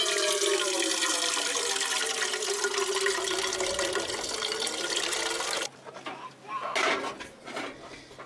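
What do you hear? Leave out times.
Cookware and gear handled in a pickup bed's storage drawers, with scattered knocks and clinks.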